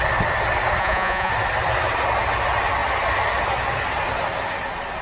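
Running noise of an SNCF Corail passenger coach at speed, heard in the vestibule by the doors: a steady low rumble of wheels on rail under a rushing hiss. It eases slightly near the end.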